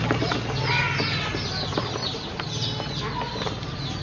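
A brood of ducklings peeping, many short, high, falling cheeps overlapping without pause, with scattered light clicks among them.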